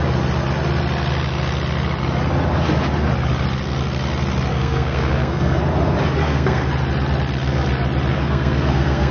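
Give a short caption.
Sonalika tractor's diesel engine running with a steady low drone as it pulls a heavy load.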